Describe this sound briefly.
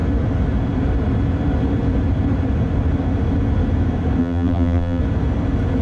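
Cab noise of a Bombardier Traxx BR186 electric locomotive hauling a freight train: a steady low rumble of running along the track.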